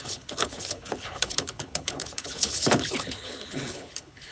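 Irregular clicks and scrapes of a dog's claws on a plastic playground slide, with one louder knock about three seconds in.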